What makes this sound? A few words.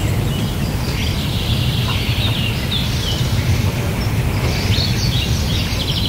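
songbird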